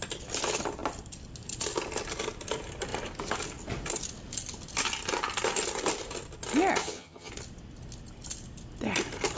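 Hard plastic baby toys on an exersaucer rattling and clacking in quick, irregular clicks as they are grabbed and shaken.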